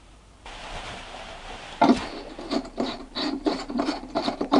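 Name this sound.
shovel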